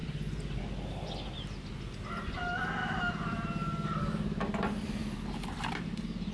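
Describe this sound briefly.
Plastic adaptor parts and cables being handled.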